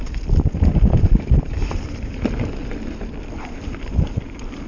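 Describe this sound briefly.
Mountain bike ridden downhill over a dirt singletrack: wind buffeting the microphone over a low tyre rumble, with frequent knocks and rattles from the bike over bumps.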